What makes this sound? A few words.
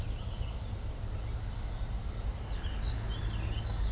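bird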